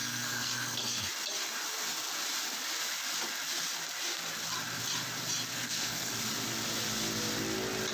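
Fried rice sizzling in an aluminium wok while a metal spatula stirs and scrapes it in short irregular strokes. Under it runs a vehicle engine's hum, which cuts off about a second in and starts again about halfway through.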